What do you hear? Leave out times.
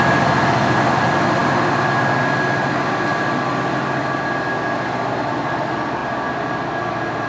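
NJ Transit PL42AC diesel locomotive pushing a multilevel commuter train out of the station. Its engine and motor whine rise slowly in pitch as the train accelerates, loudest as the locomotive passes, with wheel and car rumble under it.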